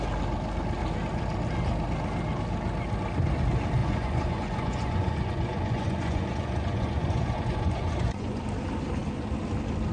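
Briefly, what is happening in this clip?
Motorboat engine running steadily as the boat cruises, a continuous hum with a few steady tones.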